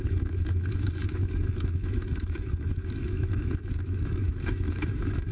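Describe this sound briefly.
Steady low rumble of wind and road vibration through a camera clamped to a road bike's handlebars, rolling over stone paving, with many small knocks from the bumps.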